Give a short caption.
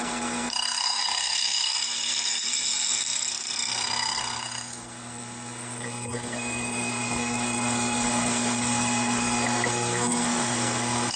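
Taig CNC milling machine cutting gear teeth into a Corian blank with a spinning gear cutter: steady motor whines with a cutting noise.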